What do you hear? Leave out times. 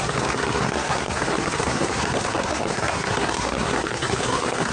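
Steady rain falling on wet brick paving and shrubs: an even hiss made of many small drop impacts.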